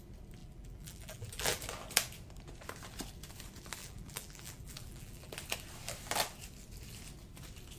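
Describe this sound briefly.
A utility knife cutting the plastic wrap on a CD album.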